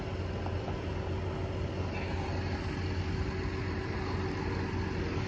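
Crop sprayer's engine idling steadily: a low, even hum with a constant tone above it.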